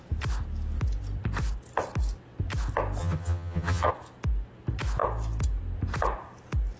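Chef's knife cutting a block of Spam into cubes on a plastic cutting board: five sharp knocks of the blade striking the board, about one a second from one and a half seconds in, with lighter cutting ticks between.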